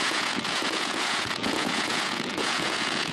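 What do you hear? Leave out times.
Fireworks bursting close overhead in a dense, unbroken run of rapid crackling and popping, with frequent heavier booms mixed in.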